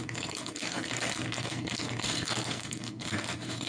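Clear plastic zip bag crinkling in the hand, with the small stainless steel screws and washers inside clinking against each other in an irregular patter.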